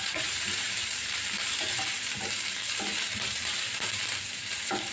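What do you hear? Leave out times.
Sliced onions, curry leaves and green chillies sizzling in hot oil in a non-stick pan, sautéing lightly, while a wooden spatula stirs them with repeated scrapes and taps against the pan.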